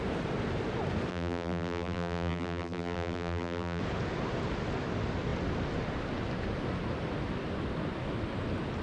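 Steady rush of flowing river water, the Virgin River running alongside the trail.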